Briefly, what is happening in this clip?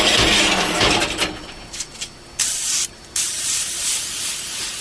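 Aerosol can of Deft clear gloss wood finish: a rattling shake with sharp clicks.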